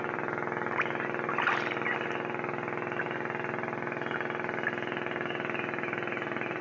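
A small engine running steadily at an even pitch, with a couple of faint clicks about a half and one and a half seconds in.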